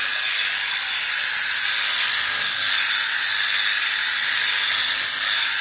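Electric sheep-shearing clippers running steadily, a continuous hissing buzz, as they cut through long, matted fleece.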